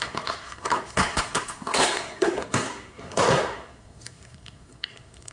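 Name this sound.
slime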